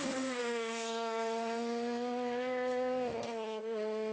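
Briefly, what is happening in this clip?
Peugeot 208 rally car engine held at high revs as the car passes and drives away on a wet road.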